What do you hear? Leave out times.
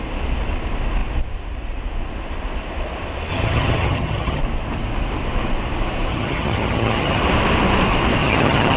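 Freight cars of a Norfolk Southern train rolling past.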